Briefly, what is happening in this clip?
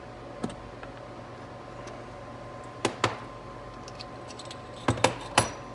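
Light clicks and taps of a transmission accumulator piston being pushed by hand into its bore in a 4L60E case. A few faint ticks come first.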